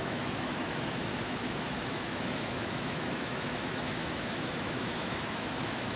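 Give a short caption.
Steady rushing noise of falling water, like a small indoor waterfall or water feature, with a faint low hum underneath.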